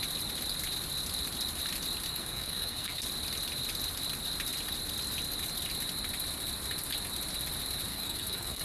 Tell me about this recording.
Cicadas, The sound of water, Sony PCM D50